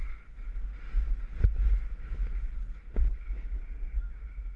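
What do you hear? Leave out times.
Wind buffeting a body-mounted camera's microphone as a rider descends through deep powder snow among trees.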